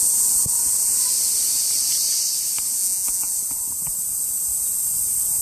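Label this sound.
cicadas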